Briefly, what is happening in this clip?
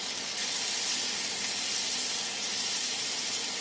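Chicken thighs in a sugary maple-sriracha marinade sizzling in hot olive oil in a stainless steel sauté pan.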